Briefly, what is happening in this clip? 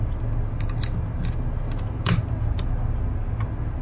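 Scattered light clicks and taps of small repair tools being handled on a workbench.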